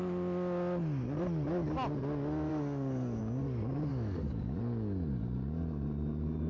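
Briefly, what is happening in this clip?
Turbocharged 2023 Suzuki Hayabusa's inline-four engine.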